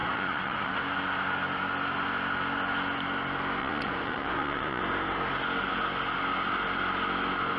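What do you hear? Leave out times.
Small boat's outboard motor running steadily under way, with the rush of water and wind.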